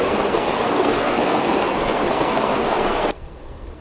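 Small rocky mountain creek running, a steady rush of water. It stops abruptly a little over three seconds in, leaving much quieter outdoor ambience.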